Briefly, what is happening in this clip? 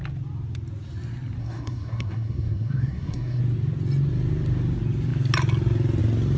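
A small engine running steadily nearby.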